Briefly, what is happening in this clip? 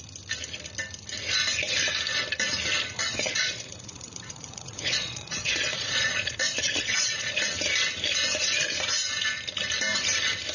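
A steel spoon stirs raw peanuts dry-roasting in a stainless-steel electric kettle, no oil. The nuts and the spoon make a dense scraping rattle against the steel bowl.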